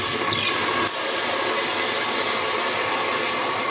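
Whisky poured into an empty, very hot cooking pot, hissing and sizzling loudly and steadily as it boils off on the hot metal, then cutting off suddenly at the end.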